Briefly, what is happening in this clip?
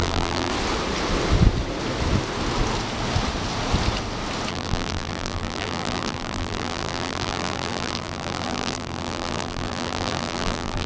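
Heavy hurricane rain pouring down in a steady hiss, with a few brief low thumps.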